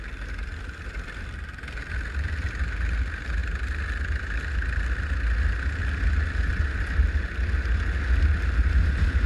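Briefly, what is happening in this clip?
Go-kart engine running steadily on track, with a heavy low rumble underneath.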